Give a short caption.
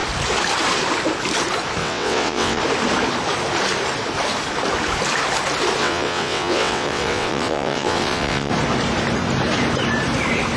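Wind on the microphone and small lake waves lapping, a steady rushing noise with little splashes.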